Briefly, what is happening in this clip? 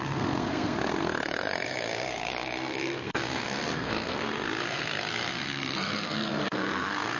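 Several motocross dirt bikes racing on a dirt track, their engines revving up and falling away again and again as they accelerate out of and brake into the turns.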